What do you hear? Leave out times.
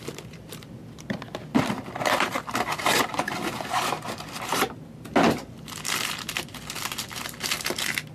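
Trading card boxes and their foil card packs being handled and torn open by hand: plastic wrap and foil crinkling and tearing in irregular spells, with a few sharp taps.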